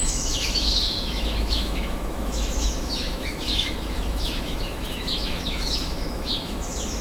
Cologne, An der Linde, Deutschland - Sparrows and tits
Sparrows and tits singing in the garden, enjoying a mild and sunny spring day
Cologne, Germany, 4 March 2014, ~11:00